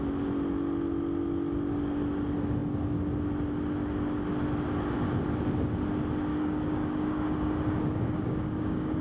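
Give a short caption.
Motorcycle engine running at a steady cruise in its break-in phase, with wind noise on the microphone; the engine note holds steady and creeps up slightly in pitch over the stretch.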